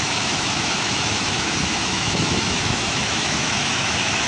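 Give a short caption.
Loud, steady rush of floodwater pouring down a dam spillway through fully opened crest floodgates.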